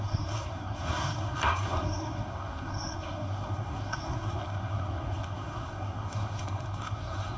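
Kitchen knife cutting into a tomato on a wooden cutting board, with faint short squeaks and one sharp knock about one and a half seconds in, then two lighter knocks near the end, over a steady low hum.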